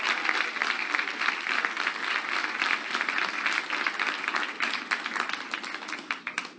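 Audience applauding, the clapping thinning out to a few last scattered claps and dying away near the end.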